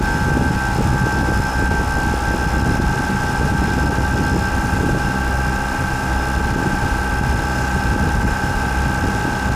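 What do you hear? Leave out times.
Quadcopter drone hovering close by.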